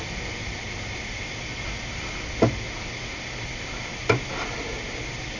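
Steady background hiss with two short, light knocks about a second and a half apart, from a circuit board being moved around on the bench.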